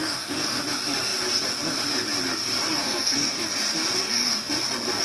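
Weak long-distance FM broadcast on a Marantz ST-50 tuner: steady hiss and reception noise with a faint voice coming through underneath.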